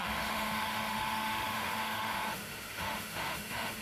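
Utility truck's hydraulic auger boring a pole hole, its engine and drive running steadily with a whine. The whine drops away about two-thirds of the way through, leaving a few short pulses.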